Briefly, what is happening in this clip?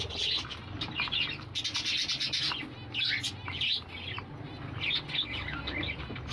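Week-old cockatiel chicks giving rapid, repeated raspy begging calls while being fed by an adult cockatiel.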